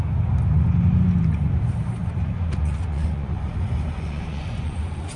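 Low, steady motor-vehicle rumble that swells briefly about half a second in, with a few faint ticks.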